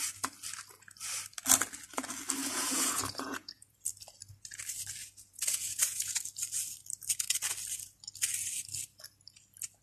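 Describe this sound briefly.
Close-up crunching and chewing of Pringles potato crisps.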